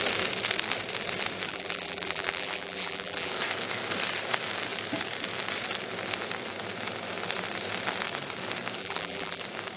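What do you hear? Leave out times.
Cubes of lamb tail fat sizzling and crackling in a hot frying pan.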